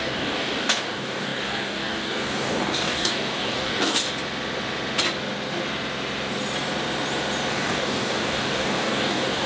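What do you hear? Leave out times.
A John Deere 2038R's three-cylinder diesel runs steadily at raised throttle.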